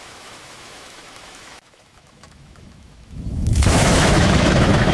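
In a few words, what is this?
thunderstorm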